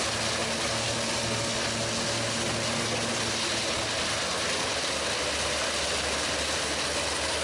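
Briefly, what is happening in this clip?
Giant truck-mounted wood chipper running under load, chipping logs fed in by its crane and blowing the chips out of the discharge spout. A loud, steady machine noise whose engine note shifts slightly now and then as logs go through.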